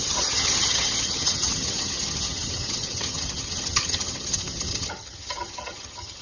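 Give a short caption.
Chicken searing in an oiled cast iron skillet with a loud, steady sizzle.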